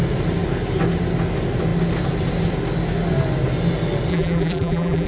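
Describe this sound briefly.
Tobu bus engine and road noise heard from inside the cabin while driving: a steady low drone.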